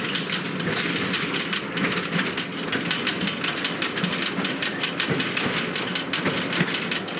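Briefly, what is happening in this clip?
An RVZ-6M2 tram running along the track, heard from inside the passenger car: steady wheel-and-rail rumble with constant fine clattering.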